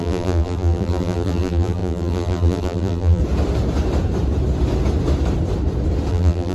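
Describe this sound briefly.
New York City Subway R142A train pulling into an elevated station and passing close by, a steady rumble with wheels clicking over the rail joints.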